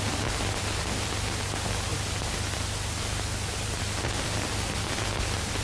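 Steady hiss and low hum of an old film soundtrack, with a few faint scattered clicks.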